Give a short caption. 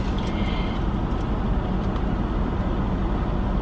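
Steady low hum of a running car heard from inside the cabin.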